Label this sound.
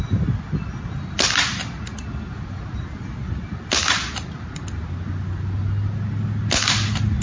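air rifle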